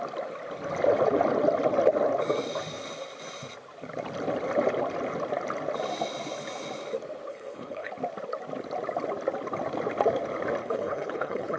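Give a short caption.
Scuba breathing through a regulator, heard underwater.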